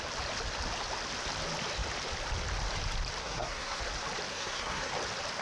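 Steady rush of a shallow river running over a gravel riffle.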